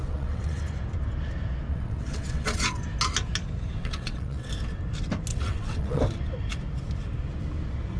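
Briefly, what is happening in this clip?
Steel hand tools clicking and clinking against the rusted turbocharger mounting hardware of a diesel engine as a stuck bolt is worked: scattered sharp metallic clicks, some in quick clusters, over a steady low rumble.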